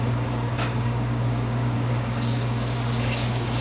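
Kitchen tap running into the sink from about two seconds in, over a steady low hum; a single click about a second in.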